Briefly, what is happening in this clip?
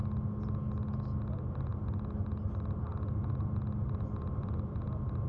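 Ferry's engines droning steadily inside the passenger cabin.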